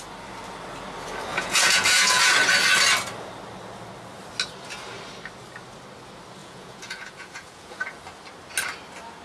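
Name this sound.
metal parts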